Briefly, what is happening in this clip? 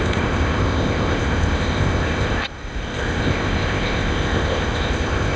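Steady hum and rush of a running reef aquarium's pumps and water flow, with a strong low hum underneath.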